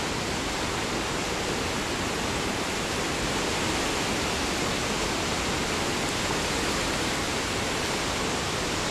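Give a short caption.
The Athabasca River's whitewater rushing through a rock gorge.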